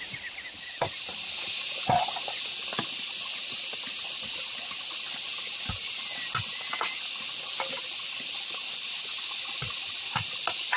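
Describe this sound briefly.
Food sizzling in a pan with scattered clinks and knocks of utensils.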